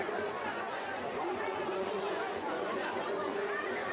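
Crowd chatter: many people talking at once in a dense, steady babble.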